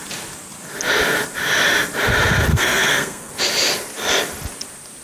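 A person's breathy, airy sounds close to the phone microphone: a run of them lasting about two seconds, then two shorter ones, before it goes quiet.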